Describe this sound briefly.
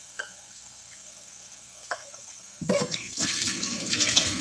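Water running from a tap into a sink.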